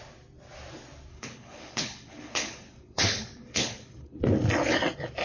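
A child scuffling about on the floor and onto a hoverboard: rustling and swishing, a run of six sharp smacks about every half second, then denser scraping near the end.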